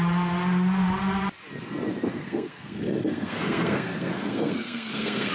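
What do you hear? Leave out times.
KIA Picanto rally car's small petrol engine revving hard under full throttle, its pitch climbing through the gears and dropping at each upshift and when the driver lifts off.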